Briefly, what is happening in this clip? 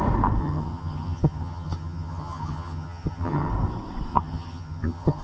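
Underwater recording of a scuba diver's breathing.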